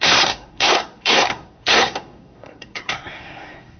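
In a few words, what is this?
impact wrench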